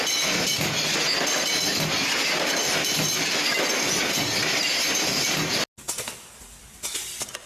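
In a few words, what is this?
press machine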